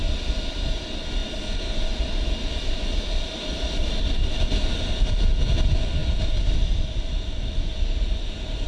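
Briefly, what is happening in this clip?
F-35B Lightning II jet engine sounds across several edited shots: first a taxiing jet's steady high-pitched whine.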